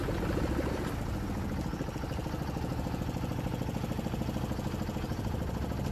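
Engine of a wooden canal tour boat running steadily at low speed, a fast, even pulsing hum.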